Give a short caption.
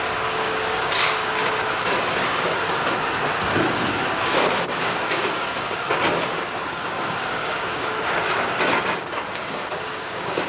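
Hydraulic demolition excavator tearing into a brick building: a continuous din of crunching, scraping masonry and timber over the machine's running engine, with frequent crashes of falling debris.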